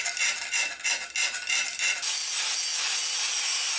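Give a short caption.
Several hammer blows on a hand punch driving through steel flat bar.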